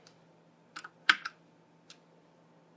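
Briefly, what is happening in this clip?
Irregular light clicks and taps of a small screwdriver and metal screws as the metal heatsink cover of an Asus Hyper M.2 expansion card is screwed back on, each screw driven until it bottoms out.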